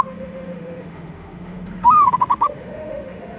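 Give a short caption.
Zebra dove (perkutut) cooing over and over.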